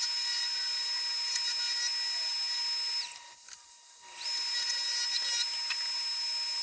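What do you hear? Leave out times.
Wood lathe running with a steady whine while a turning tool cuts a small curly maple workpiece, with scratchy cutting noise; the sound drops out briefly several times.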